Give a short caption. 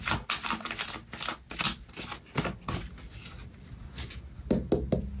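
A tarot deck being shuffled by hand.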